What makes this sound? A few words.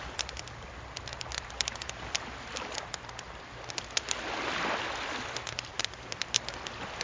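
campfire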